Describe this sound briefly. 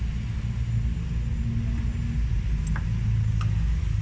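Steady low rumble throughout.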